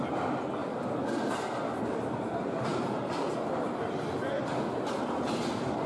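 Foosball play on a competition table: irregular sharp clacks of the ball and the plastic players striking, several in quick pairs, over the continuous babble and clatter of a busy playing hall.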